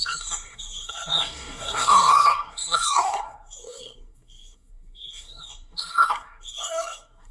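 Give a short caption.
Timid dog screaming and whining in protest as its head and neck are handled near the collar, a sign of its fear of being held there. The high cries waver up and down and come in three main bouts with single cries between.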